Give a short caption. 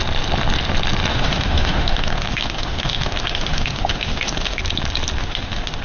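Beer-battered rainbow trout pieces frying in hot oil in a frying pan: a dense crackling sizzle full of tiny pops.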